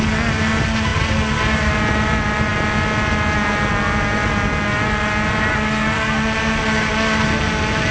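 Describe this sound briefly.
V303 quadcopter drone's motors and propellers whining steadily while it hovers, heard close up from its own onboard camera, a stack of tones that shift slightly in pitch as the motors adjust.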